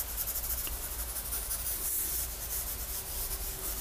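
Pen nib scratching across drawing paper in quick, short hatching strokes, faint and steady.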